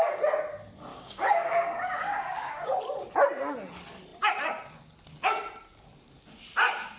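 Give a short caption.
A pack of dogs barking.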